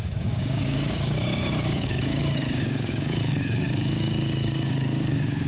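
A small engine running steadily: a low hum with a higher whine that sinks in pitch toward the middle and climbs back near the end.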